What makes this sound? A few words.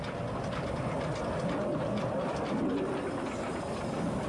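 steam train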